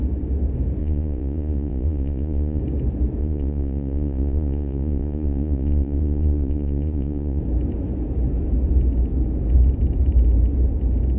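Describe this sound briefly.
A car driving, with a steady low road-and-engine rumble throughout.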